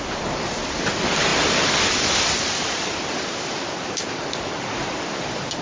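Surf washing onto a beach, a wave swelling and breaking about one and a half seconds in, then a steady wash. A few light clicks come in the second half.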